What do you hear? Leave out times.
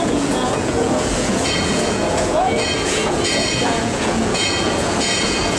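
Steady running noise of a narrow-gauge steam train's open passenger car rolling along the track.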